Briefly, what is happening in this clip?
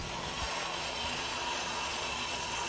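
Skil Masters mitre saw running at full speed, its blade cutting through primed MDF skirting board for an external mitre.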